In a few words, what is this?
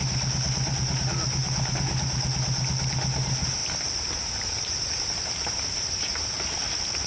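motorcycle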